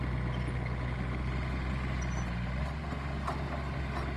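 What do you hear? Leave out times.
Komatsu PC38 mini excavator's diesel engine running steadily as the hydraulics work the arm and bucket in gravel.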